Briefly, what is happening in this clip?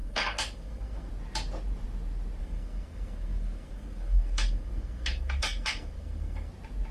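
Hard plastic parts of a 3D-printed fan case clicking and knocking as they are fitted together by hand, with a long machine screw slid into place.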